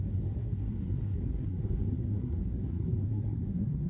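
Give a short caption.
Steady low rumble of engine and airflow noise inside a Boeing 737-800 cabin during final approach.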